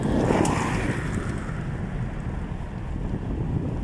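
Wind buffeting the microphone as a steady low rumble, with a louder swell about half a second in.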